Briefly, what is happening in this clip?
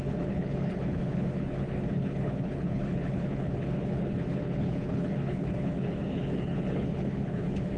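New Holland TC5.90 combine harvester running under load while harvesting barley, heard from inside the cab as a steady engine and machinery drone.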